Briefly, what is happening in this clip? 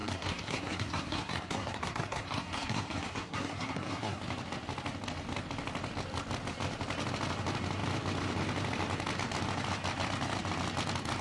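Nitro funny car engine idling with a rapid, uneven crackle.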